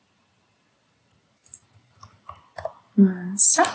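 A few faint computer mouse clicks about two seconds in, followed near the end by a short wordless voiced 'uh' and a breath from a woman.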